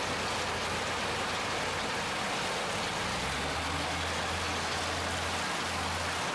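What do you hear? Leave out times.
Muddy water and gravel slurry rushing down a wooden gold-mining sluice, a steady loud hiss.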